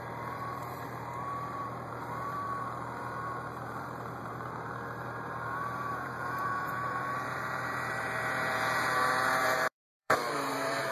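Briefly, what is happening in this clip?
Snowmobile engine running and being throttled through deep powder.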